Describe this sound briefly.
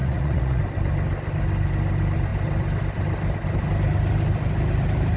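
Truck engine running steadily under way, a continuous low hum with road noise, heard from inside the cab.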